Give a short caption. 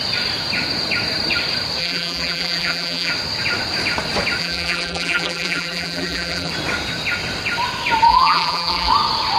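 Forest insect chorus.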